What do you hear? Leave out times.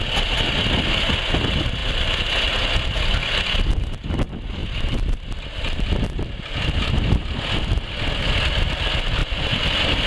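John Deere 2020 tractor's four-cylinder gas engine idling steadily.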